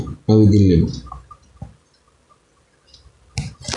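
A man's voice speaks a short phrase about half a second in, followed by near silence. Two sharp clicks come near the end, just as the quiz slide changes.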